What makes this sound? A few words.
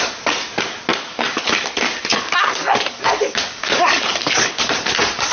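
clicks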